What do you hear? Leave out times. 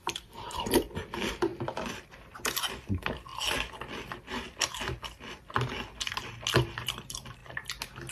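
Chewing and crunching of a mouthful of Reese's Puffs cereal in milk, in many irregular crunches.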